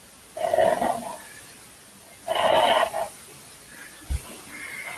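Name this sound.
palette knife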